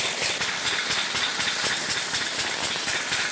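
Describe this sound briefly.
An irrigation pump engine runs steadily with a rapid, even thudding beat, over the rush of water pouring from its outlet pipe into a field channel.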